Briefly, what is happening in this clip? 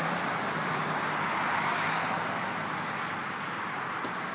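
Highway traffic going by.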